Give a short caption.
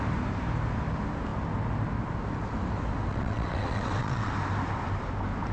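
Steady road traffic on a wide multi-lane city boulevard: a continuous rumble of engines and tyres.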